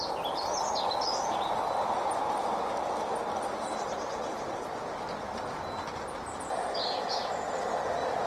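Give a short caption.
Battery-powered LGB Corpet-Louvet garden-railway locomotives and coaches rolling over outdoor model track, a steady rolling rumble with light wheel clicking.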